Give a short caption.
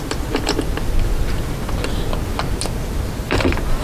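Scattered, irregular clicks and knocks of a hard-shell rooftop tent on a ute's roof rack being handled and worked by hand.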